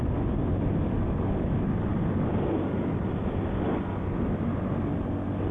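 Big Boy TSR 250 motorcycle cruising at a steady speed: a steady engine drone mixed with wind and road noise on the rider's microphone.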